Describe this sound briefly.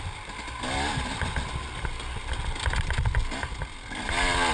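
Dirt bike engine revving up and down over and over, its pitch rising and falling with the throttle, over a steady rumble from the ride.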